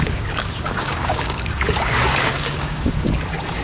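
Double-bladed kayak paddle strokes: the blades dipping into the water and lifting out with splashes and drips, over a steady low wind rumble on the microphone.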